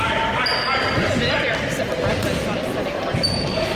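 Basketball bouncing a few times on a hardwood gym floor, echoing in the large hall, with a few short high squeaks and faint background chatter.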